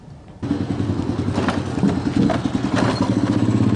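Small step-through motorcycle engine running with a steady pulsing note. It starts abruptly about half a second in and grows louder toward the end.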